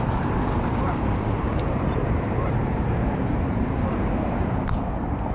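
Steady low rumble of freeway traffic from the overpasses above the pond, with one sharp click about four and a half seconds in.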